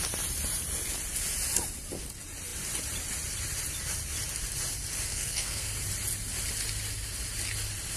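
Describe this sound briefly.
Large snake tablet firework burning with a steady soft fizzing hiss and a few sharper crackles as it swells into its ash snake.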